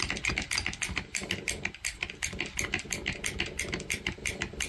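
Ratcheting wire crimper clicking rapidly, about eight clicks a second, as its handles are squeezed closed on a terminal and wire.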